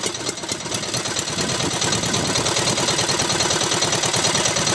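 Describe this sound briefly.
Small boat's engine running steadily at idle.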